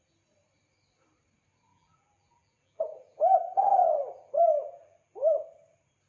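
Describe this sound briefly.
Spotted dove (tekukur) cooing.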